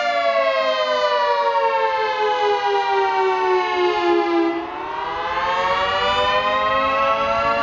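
Federal Signal 3T22 three-tone outdoor warning siren sounding the attack signal, its chord of tones sliding slowly down in pitch for about five seconds, then rising again. The sound dips in loudness at the low point of the slide.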